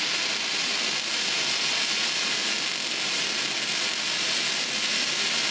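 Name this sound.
welder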